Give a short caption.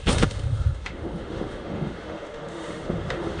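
Felt BMX bike being ridden on an asphalt street.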